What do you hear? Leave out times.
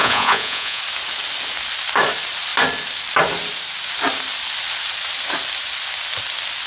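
Red beans, rice and smoked sausage sizzling on a hot Blackstone flat-top griddle, with a steady hiss.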